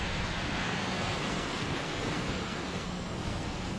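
Wind buffeting the microphone and water rushing past the hull of a boat under way, with a steady low hum underneath.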